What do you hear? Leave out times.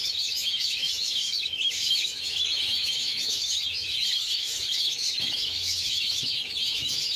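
A large flock of budgerigars (budgies) chattering and chirping all together in a dense, continuous, high-pitched chorus, with wings flapping as birds fly about the room.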